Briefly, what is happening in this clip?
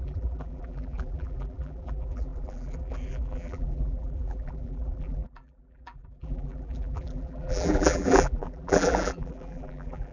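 A person eating stir-fried glass noodles close to the microphone.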